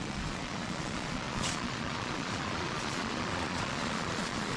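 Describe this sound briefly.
Small mountain stream running over rocks between snow and ice banks, a steady rush of water that grows gradually louder.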